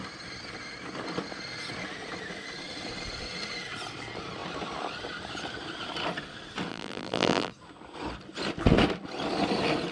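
Element RC Enduro Trailwalker RC crawler's electric motor and gear drive whining as the truck crawls over tree roots: a steady high whine, with louder, rougher bursts in the last few seconds.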